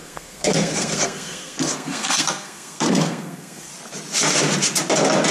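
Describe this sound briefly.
Thin aluminium sheet knocking and rattling against an aluminium fuselage skin as a tail fairing is handled and set into place, a string of sharp knocks with short metallic ringing.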